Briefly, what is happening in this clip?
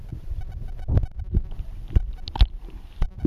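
Muffled underwater rumble of moving sea water picked up by a submerged camera, with irregular sharp clicks and knocks.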